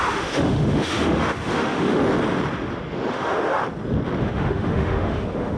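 Heavy wind buffeting a body-worn action camera's microphone as it rushes through the air on a gorge swing, a loud rumbling rush that swells and dips.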